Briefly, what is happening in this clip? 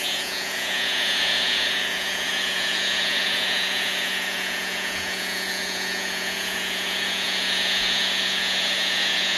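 Electric pressure washer running with a foam cannon: the pump motor hums steadily under the loud hiss of foam spraying onto the car.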